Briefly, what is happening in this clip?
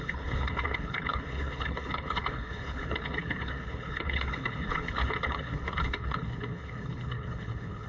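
Steady muffled rumble with fine rattling from a bike rolling along the road, heard through an action camera's waterproof case, with road vibration coming through the case.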